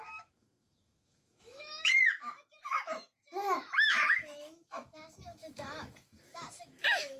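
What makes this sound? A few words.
toddler laughter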